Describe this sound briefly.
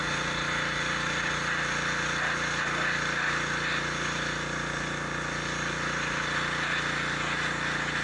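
High-pressure washer running steadily, its water jet hissing against stone over the steady hum of its pump motor.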